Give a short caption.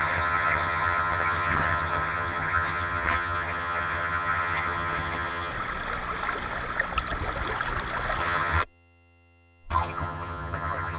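Muddy water sloshing and swirling as a person wades neck-deep through it, pushing a wave ahead, with small splashes and clicks scattered through.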